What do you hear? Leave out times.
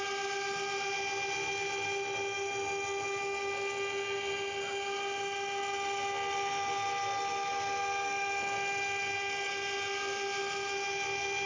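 CNC router spindle with an end mill cutting a circular pocket into aluminum plate.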